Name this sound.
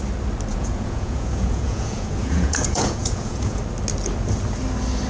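pen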